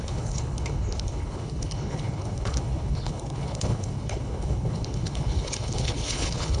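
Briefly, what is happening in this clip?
Wood logs burning in an open brick fireplace, crackling with frequent irregular sharp pops and snaps over a steady low rumble. Birds chirp briefly now and then in the background.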